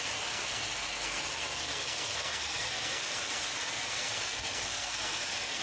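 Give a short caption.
Generator set engine running steadily: a low, uneven hum under an even hiss of background noise, while the sound system itself is still silent.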